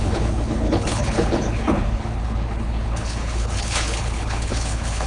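Cabin of a Hankyu 8000 series commuter car standing still: a steady low hum of its onboard equipment, with short knocks about a half and one and a half seconds in.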